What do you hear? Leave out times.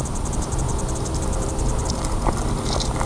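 Steady low rumble on the onboard camera's microphone of a grounded RC plane.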